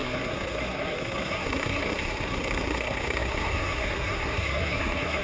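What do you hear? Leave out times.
Go-kart engines running through a race, with the pitch rising and falling as the throttle opens and closes through the corners.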